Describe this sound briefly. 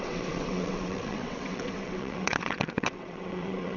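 Personal watercraft engine running steadily at high power, driving water up the hose to a flyboard.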